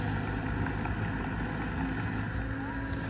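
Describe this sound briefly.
Diesel engine of a Mitsubishi BD2G mini crawler bulldozer running steadily as it pushes dirt and rock with its blade.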